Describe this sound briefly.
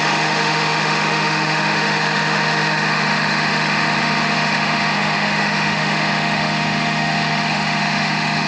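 Engine of a remote-controlled tracked slope mower running steadily at an even speed while it mows tall grass.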